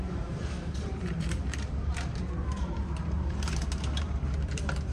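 Indistinct background voices over a steady low hum, with scattered light clicks and knocks.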